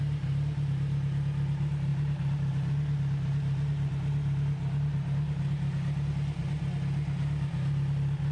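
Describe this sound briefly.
2011 Kawasaki Z1000's inline four-cylinder engine idling steadily.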